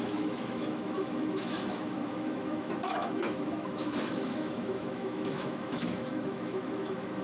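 Restaurant kitchen clatter: dishes, pans and utensils knocking against each other and against steel counters. Three knocks come between two and a half and four seconds in, and a louder clank comes about five and a half seconds in, over a steady mechanical hum.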